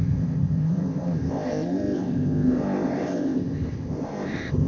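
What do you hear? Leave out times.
Polaris 850 Khaos snowmobile's two-stroke engine revving up and down over and over as the throttle is worked.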